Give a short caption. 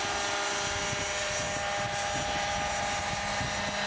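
Radio-controlled scale helicopter in flight, its engine and rotors giving a steady droning whine.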